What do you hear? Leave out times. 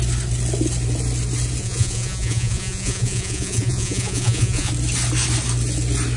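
Water spraying steadily from a salon shampoo-bowl sprayer onto hair being rinsed.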